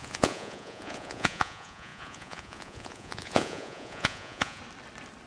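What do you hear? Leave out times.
Fireworks display.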